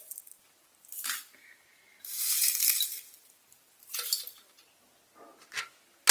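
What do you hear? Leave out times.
Crockery and metal tableware being handled and set down: a string of separate clinks and knocks.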